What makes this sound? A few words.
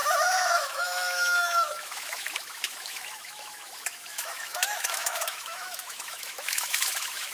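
fish splashing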